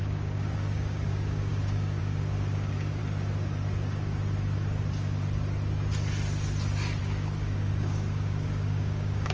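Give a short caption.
Steady low machine hum.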